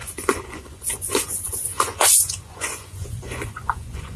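A person chewing a sugar-and-peanut snack: irregular small crunches with one sharper crunch a little past the middle.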